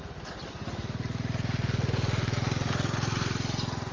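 A small engine running with a fast, even pulse, growing louder to a peak about two to three seconds in and fading near the end, as a vehicle passes.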